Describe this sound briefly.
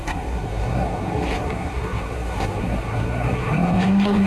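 Dashcam audio from inside a moving car on a snowy road: steady low engine and road rumble with a few faint ticks.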